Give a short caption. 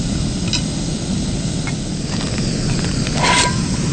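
Sausages frying in a pan on a camp cookstove: a steady low burner rush with crackle, broken by scattered clinks and knocks of a utensil on the pan.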